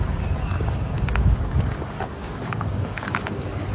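Footsteps on a paved path, with a few light clicks and a steady low rumble of wind on the microphone.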